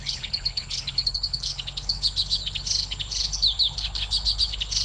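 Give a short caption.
Black-browed reed warbler singing.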